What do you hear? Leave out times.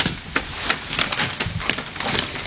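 Plastic dog-treat box and wrapping handled by hand: a dense run of irregular crinkles, clicks and rustles as it is worked open.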